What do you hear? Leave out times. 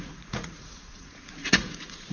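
Hand socket wrench working the bolts on a tractor wheel rim as they are loosened: scattered, irregular sharp metallic clicks and knocks.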